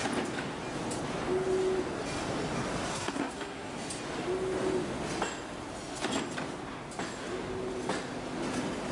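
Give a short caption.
Roll-forming machine running, its steel rollers shaping steel strip into drawer-slide rail.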